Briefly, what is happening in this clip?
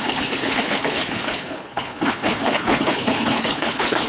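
Kangaroo one-minute butter churn being cranked by hand.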